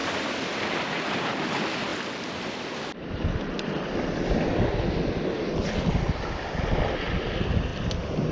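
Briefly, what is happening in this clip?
Ocean surf breaking and washing against a rocky shoreline, with wind buffeting the microphone.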